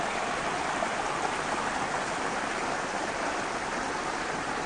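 Small woodland stream of rainwater runoff running steadily down a slope, a continuous even water noise; it is full after days of rain.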